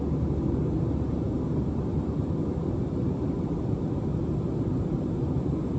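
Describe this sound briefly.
Steady low drone of cabin noise inside an Airbus A319.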